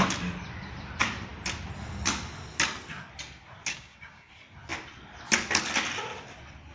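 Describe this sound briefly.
Long-handled floor wiper dragged over concrete by a dog holding its head in its mouth: the head and metal handle scrape and clatter on the ground in irregular sharp knocks, with stretches of scraping between them.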